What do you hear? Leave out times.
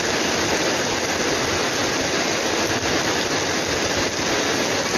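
Heavy rain falling on paving stones: a loud, steady hiss that starts suddenly and keeps on without a break.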